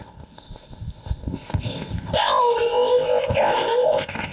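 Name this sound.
child's voice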